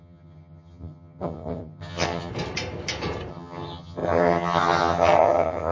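A dog growling in play, with a long rough growl over the last two seconds, after some scuffling and knocks.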